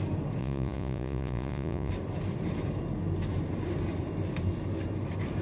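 A steady low mechanical hum, with a few faint knocks of a knife cutting boneless beef on a board.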